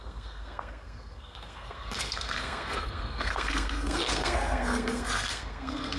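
Footsteps, starting about one and a half seconds in after a quiet opening, with a faint voice murmuring in the background from about three and a half seconds in.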